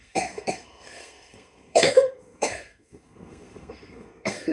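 A person coughing several times in short bursts, the loudest about two seconds in.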